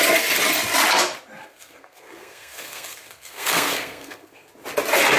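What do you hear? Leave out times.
Metal objects clattering and clinking as they are handled.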